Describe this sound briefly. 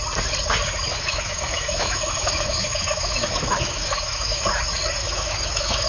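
A faint, steady, high-pitched insect trill, with a few soft clicks.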